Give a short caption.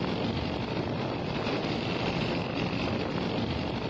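Old motorcycle's engine running as it is ridden, buried in heavy wind noise on the microphone.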